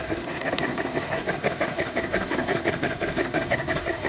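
An Australian Labradoodle mother dog panting with her nursing litter, a quick, even rhythm of faint breaths, several a second.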